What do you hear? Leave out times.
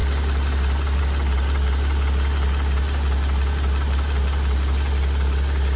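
Porsche 981 Cayman GT4's 3.8-litre flat-six idling steadily with a strong low hum, running on a newly fitted high-pressure fuel pump.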